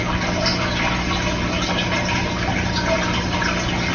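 Aquarium filter running: water trickling and dripping into the tank over a steady low hum.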